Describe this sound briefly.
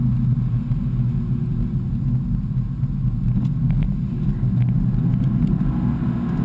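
Car driving, heard from inside the cabin.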